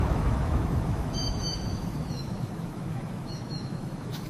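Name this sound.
animal call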